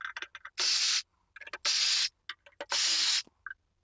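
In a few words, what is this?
cordless drill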